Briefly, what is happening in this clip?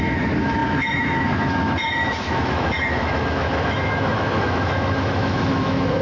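Amtrak diesel locomotive horn sounding a short blast.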